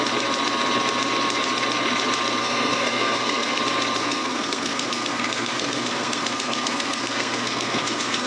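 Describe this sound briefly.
Metal lathe running while a round-nose tool takes a facing cut across a metal pulley blank.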